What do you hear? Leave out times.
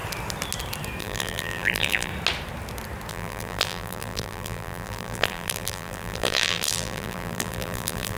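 Wood fire crackling, with irregular sharp pops, a few of them loud, over a low steady rumble. Now and then a faint short bird chirp.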